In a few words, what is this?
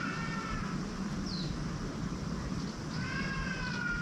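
animal call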